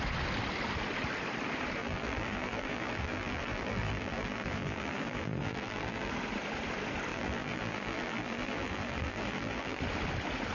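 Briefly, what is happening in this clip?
Steady rushing of a small waterfall cascading down a rocky mountain stream, with a couple of low bumps.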